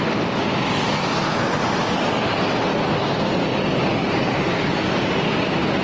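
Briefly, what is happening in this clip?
Several Kawasaki T-4 jet trainers' twin turbofan engines running steadily and loudly, held before a formation takeoff.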